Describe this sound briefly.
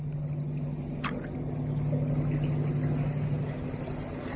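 Steady low engine hum, even in pitch, over a soft background hiss.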